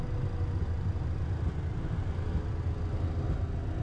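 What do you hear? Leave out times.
Cockpit noise of a Cessna Citation II's twin Pratt & Whitney JT15D turbofans and airframe during the landing rollout: a loud, steady low rumble, with a whine that falls slowly in pitch as the engines spool down and the jet slows on the runway.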